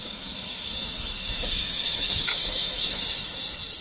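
Steam locomotive letting off a steady, loud hiss of escaping steam, with a low rumble beneath; it cuts off suddenly near the end.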